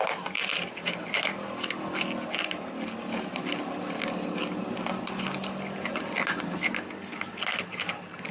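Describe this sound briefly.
Close-up biting and crunching of hard, dry lumps of clay (mitti): sharp, irregular crunches in clusters, with quieter chewing between.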